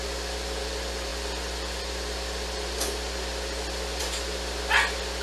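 A dog gives two short barks about half a second apart near the end, over a steady background hum.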